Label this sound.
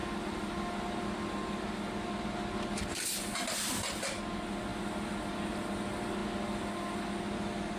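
diesel train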